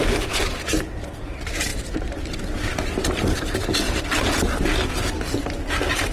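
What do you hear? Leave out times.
Scattered clicks, knocks and scrapes of plastic equipment being handled: a portable pressure washer's spray gun and hoses being unfastened and taken apart.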